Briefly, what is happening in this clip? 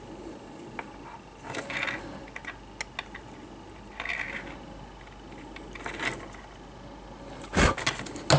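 Small metal tools and parts clinking and rattling in short, irregular bursts while a MOSFET transistor is swapped out of an e-bike motor controller.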